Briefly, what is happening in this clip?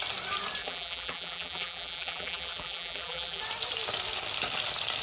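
Spice-coated fish pieces frying in hot oil in a wok: a steady sizzle with scattered crackles and pops.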